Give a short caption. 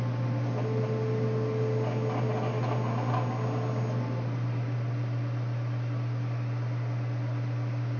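Steady low hum of a large-format inkjet printer's fans running while the print is stopped.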